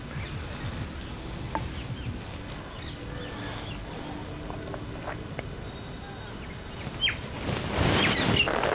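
An insect chirping steadily, a short high pulse about every half second, with a few faint clicks. From about seven and a half seconds in, a louder rustling, scuffing noise takes over.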